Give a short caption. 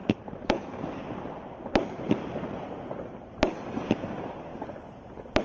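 Power Blast Jubilee 200-gram, 25-shot consumer firework cake firing shot after shot.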